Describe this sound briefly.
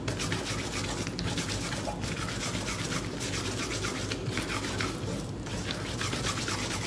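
Gloved hands rubbing and squishing minced beef while shaping kofta.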